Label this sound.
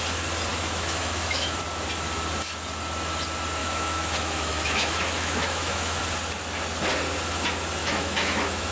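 crawler crane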